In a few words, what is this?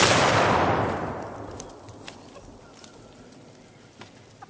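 rifle shot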